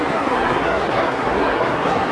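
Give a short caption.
Steady, even rushing of a running brook.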